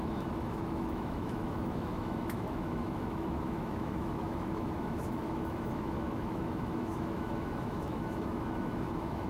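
Cabin noise inside a Boeing 737-800 with its CFM56 engines running steadily at low thrust on the runway: a steady low hum with a fainter high whine over even rushing noise.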